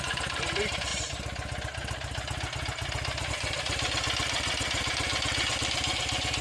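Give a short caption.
A freshly rebuilt BSA A65 650 cc parallel-twin engine idling steadily while warm.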